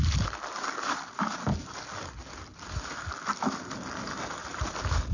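Thin protective wrapping crinkling and rustling as it is unwrapped by hand from an Insta360 X4 silicone lens cap, with a louder handling bump right at the start and irregular small rustles and clicks after.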